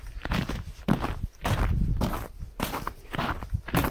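Footsteps on frozen snow and ice, about two steps a second.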